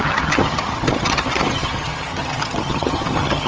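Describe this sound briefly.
Wind buffeting the microphone outdoors in light rain.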